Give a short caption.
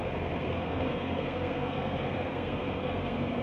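Belarus 510 tractor engine running steadily, driving a wheat thresher as wheat is fed in.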